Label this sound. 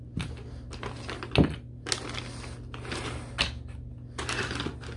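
plastic blocks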